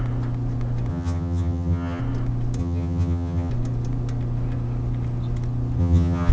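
Irregular light metallic clicks and ticks of a hand tool and fingers working a spark plug loose from a Harley-Davidson Sportster's cylinder head. A louder knock comes near the end, and a steady low hum runs underneath.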